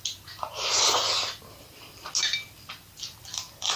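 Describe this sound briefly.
Close-up mouth sounds of a person eating rice mixed with masoor dal by hand: soft, irregular wet chewing clicks and smacks.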